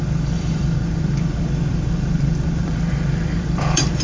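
A steady low hum, with one short knock about four seconds in.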